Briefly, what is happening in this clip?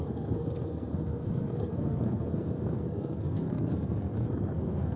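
Steady engine and road noise of a moving vehicle, with wind buffeting the microphone and a faint steady hum running through it.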